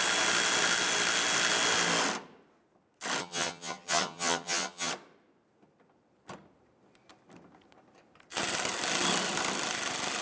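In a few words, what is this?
power tool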